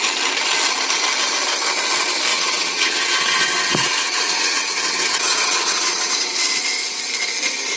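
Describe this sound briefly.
Band saw running and cutting a curve through a thin wooden board, a steady hissing whir throughout.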